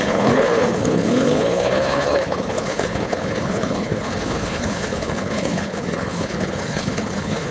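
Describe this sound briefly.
Motorcycle engine running.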